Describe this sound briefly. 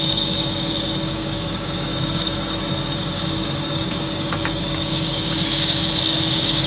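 Small brushed DC motor from a Milwaukee M18 wet/dry vacuum running off a bench power supply, a steady hum with a high whine. The owner puts the noise down to a worn front bearing, or possibly a bushing.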